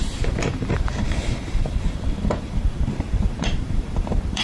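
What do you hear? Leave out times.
Scattered small plastic clicks and taps as fingers work the three-dial combination lock on a hard-shell suitcase.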